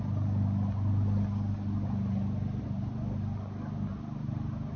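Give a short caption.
A steady low mechanical hum with a few constant pitches, the kind made by engines or machinery running at a distance.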